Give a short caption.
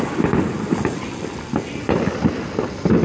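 Many fireworks and firecrackers going off across a neighbourhood: a dense, continuous crackle of bangs and pops, near and distant.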